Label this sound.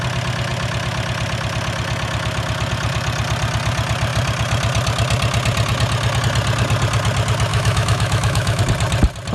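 diesel engine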